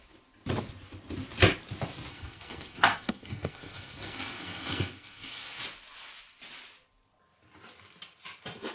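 Cardboard box being handled and opened on a wooden floor: a thump at the start, then knocks and scrapes of cardboard, a stretch of cardboard rustling and tearing, and a few sharp clicks near the end.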